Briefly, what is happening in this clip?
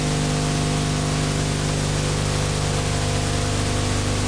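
Steady electrical hum with a constant hiss, the background noise of a silent home-movie transfer; no other sound.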